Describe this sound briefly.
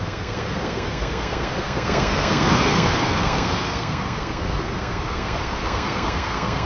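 Heavy ocean surf breaking on a beach.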